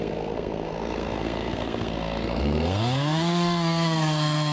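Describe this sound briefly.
Stihl two-stroke chainsaw cutting through oak at full throttle in two long cuts, dropping back to idle between them.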